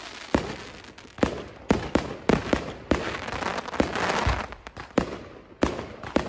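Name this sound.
fireworks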